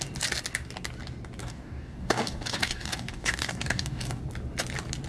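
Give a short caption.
Foil wrapper of a trading-card pack crinkling and tearing as it is worked open by hand: a dense, irregular run of crackles.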